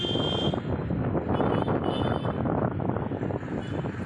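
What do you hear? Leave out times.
Steady rush of wind and road noise from a moving vehicle, heard from its window.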